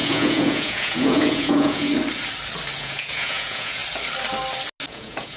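Cumin, chopped green chilli and curry leaves sizzling in hot oil in a non-stick kadai, stirred with a spatula that scrapes the pan. The sizzle cuts out abruptly about four and a half seconds in and comes back quieter.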